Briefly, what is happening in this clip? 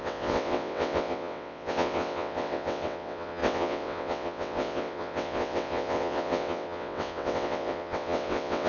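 Fireworks display.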